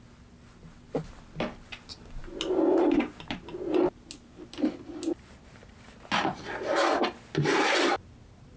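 Glass slicker rubbed in strokes over the flesh side of a leather strap coated with Tokonole burnishing gum, slicking down the fibres. A few light clicks come first, then a run of rubbing strokes starting a few seconds in, the last ones loudest.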